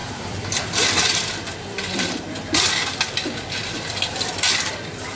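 Busy drink-counter background: a murmur of voices over a steady low machine hum, with several short hissing or rustling bursts and a few sharp clicks and knocks from drink preparation.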